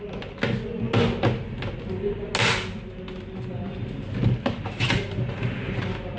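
Plastic back-cover parts of an all-in-one PC being pressed and snapped into place by hand. A series of sharp clicks and knocks, irregularly spaced, with the loudest about two and a half seconds in.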